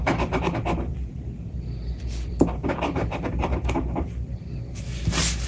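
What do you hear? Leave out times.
Coin scratching the coating off a scratch-off lottery ticket: repeated short rasping strokes, broken by a few sharp clicks.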